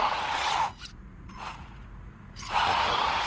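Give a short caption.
RC monster truck's motor whining steadily while its tyres scrub and slide on asphalt, broken by a few abrupt cuts.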